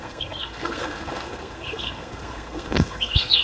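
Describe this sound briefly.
A songbird chirping.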